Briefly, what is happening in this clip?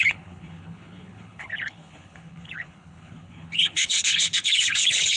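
Budgerigars chirping and chattering in short high-pitched bursts.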